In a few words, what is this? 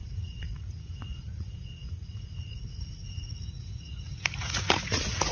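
leaf litter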